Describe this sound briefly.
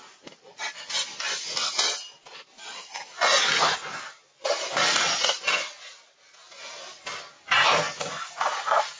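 Metal shovel digging and scraping into stony, gravelly wet ground: an irregular series of grinding scrapes of the blade against stones and soil.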